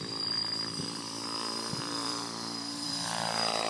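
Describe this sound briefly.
Logo 800 electric radio-controlled helicopter flying 3D aerobatics: a steady high whine from the drive, under the chop of the rotor blades.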